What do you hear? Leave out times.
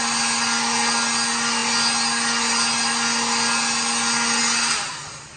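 Handheld electric heat gun running with a steady hum and rush of air, heating vinyl wrap so its edges can be tucked.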